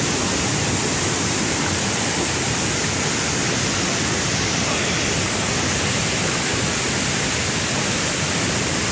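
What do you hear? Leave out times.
Steady, loud rushing of a swollen river churning over a weir and rapids.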